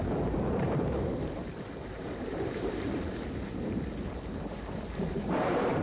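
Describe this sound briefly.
Loud thunder rumbling over a steady rain-like hiss.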